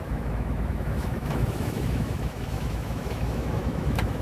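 Wind rumbling on the microphone over the wash of the sea along a fishing boat's side, with a few short sharp knocks, the clearest near the end.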